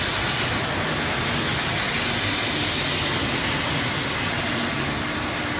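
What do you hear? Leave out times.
Steady mechanical running noise of a Pressmaster RJ1 toggle-joint power press, its drive motor and flywheel whirring, with no distinct strokes or impacts standing out.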